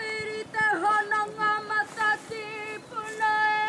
Dawn opening ceremony for the 2016 Harbourview Sculpture Trail
Te Atatu Peninsula, Auckland, New Zealand